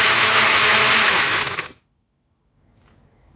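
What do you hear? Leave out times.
Countertop blender running at a steady speed, blending a fruit, milk and yogurt smoothie.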